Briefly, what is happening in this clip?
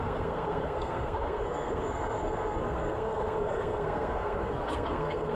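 Bicycle rolling along a paved asphalt trail: a steady noise of tyres on the pavement heard from a camera on the bike.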